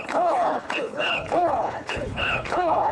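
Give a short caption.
Many men's voices shouting a rhythmic call together as they carry and bounce a Japanese portable shrine (mikoshi), the shouts overlapping without pause.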